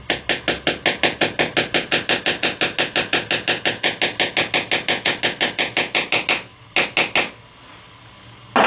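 A nail being driven into a wall with quick, light hammer taps, about six a second for some six seconds, with a ringing tone that rises slowly in pitch. Three more taps follow, then one heavier thump about eight and a half seconds in.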